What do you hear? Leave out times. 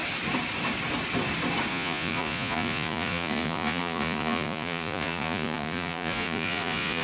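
Fabric inspection machine running: a steady hiss and hum from its motor and rollers, with irregular light clicks and knocks as the side handwheel is worked.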